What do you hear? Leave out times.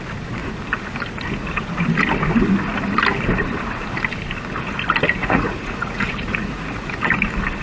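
Paddles of a two-person racing canoe dipping and pulling through river water.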